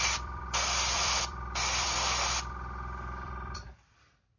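Airbrush spraying acrylic paint: three short bursts of loud hiss with a softer hiss between them and after them, over a steady low hum. Everything cuts off about three and a half seconds in.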